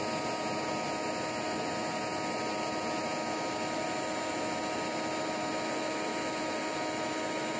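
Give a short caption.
Heat gun running steadily, its fan blowing hot air in a constant rush with a steady motor hum.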